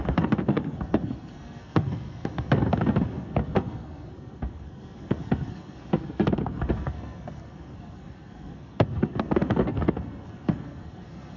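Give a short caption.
Fireworks display: aerial shells bursting in volleys, many sharp bangs and deep booms in quick succession.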